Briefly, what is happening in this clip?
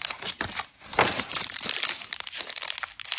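Clear plastic stationery packaging crinkling and tearing as hands open it, in irregular spells with short quiet gaps between.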